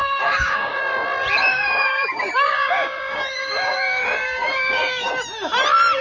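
Several people howling and shrieking together in long held notes, breaking into laughter partway through.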